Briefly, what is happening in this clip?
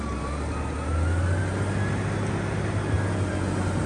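Large Caterpillar wheel loader's diesel engine working hard as it tips a bucket load of coal into a truck trailer: a heavy low rumble with a whine that drifts up and down in pitch.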